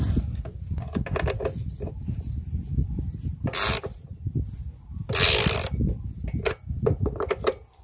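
Hand tool working on the throttle linkage of a Predator 301cc go-kart engine: small metallic clicks and rubbing over a low rumble, with two short, louder harsh bursts about three and a half and five and a half seconds in.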